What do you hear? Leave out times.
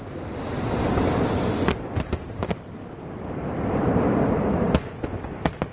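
Aerial fireworks display: shells bursting with many sharp bangs, over a continuous rumble and crackle that swells up and falls back several times.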